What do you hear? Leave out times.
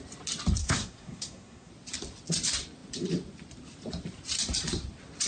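A cat and a small dog play-fighting on a hard floor: rapid, irregular clicking and scrabbling of claws and paws skittering on the tiles.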